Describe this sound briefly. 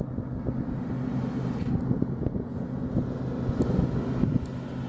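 New Holland TX65 combine harvester running steadily under load as it harvests wheat: a diesel engine hum over the rush of the cutting and threshing machinery.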